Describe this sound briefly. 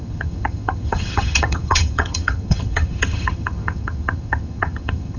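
ASMR mouth sounds.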